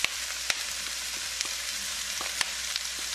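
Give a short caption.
Sliced onion, carrot and leek sizzling as they stir-fry in oil in a nonstick pan, with a few sharp clicks.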